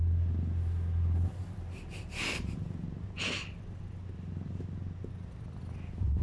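Domestic cat purring with a steady low rumble while being stroked; the purr stops about one and a half seconds in. Two short hissing sounds follow about a second apart, the loudest things here, and the purr starts again near the end.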